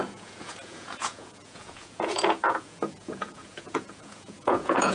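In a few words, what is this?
metal tools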